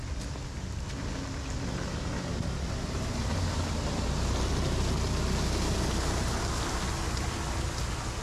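Rain falling on a flooded road while a motor scooter rides through the water, its engine and splashing growing loudest about halfway through, then fading as it moves away.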